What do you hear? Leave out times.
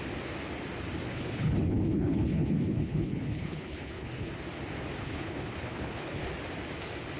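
Heavy rain falling steadily.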